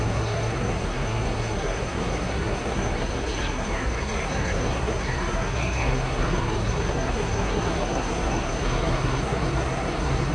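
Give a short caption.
Steady low engine rumble of traffic waiting at a level crossing, under a constant high-pitched whine.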